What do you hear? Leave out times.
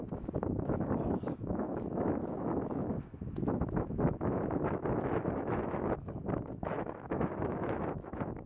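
Padded boxing gloves smacking against bare skin and gloves, and feet scuffling and stepping on dry grass and leaves, in an irregular run of short sharp knocks.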